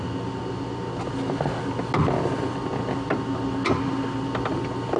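A few sharp clicks and taps from a screwdriver on the centre console's screws and plastic trim as the screws are snugged down, the two loudest about two and four seconds in, over a faint steady hum.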